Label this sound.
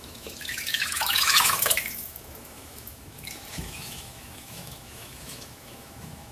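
pouring liquid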